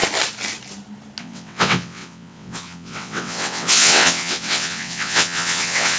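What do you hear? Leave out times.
Cellophane shrink wrap crinkling as it is peeled off plastic CD jewel cases.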